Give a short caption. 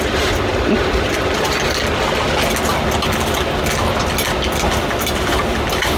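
Small dog eating dry kibble from a steel bowl: irregular light clicks and crunches of food against metal, over a steady low hum.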